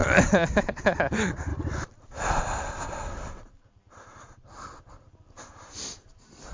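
Dirt bike engine revving up and down as the bike carries two riders across the field. It cuts off abruptly about two seconds in, followed by a burst of breathy noise and a few short, fainter breath-like puffs.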